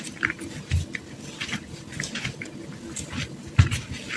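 Hands kneading crumbly cookie dough on a worktop: irregular soft squishing and crackling, with two louder thumps near the end as the dough is pressed against the counter.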